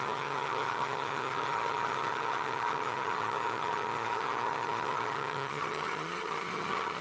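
Countertop electric blender running at full speed, churning bael fruit pulp with milk into a thick shake. The motor's pitch rises a little past halfway; near the end a click is followed by the motor winding down as it is switched off.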